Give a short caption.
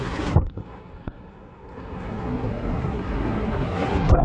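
Ocean surf washing in around a barnacle-covered rock: a steady rush of breaking waves and foam.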